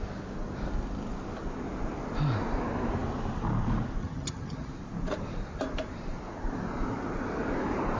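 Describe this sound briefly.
Wind rushing over a GoPro's microphone on a moving bicycle.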